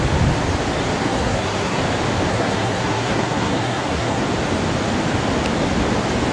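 Strong wind rushing steadily, with a few low gusts buffeting the microphone in the first half-second.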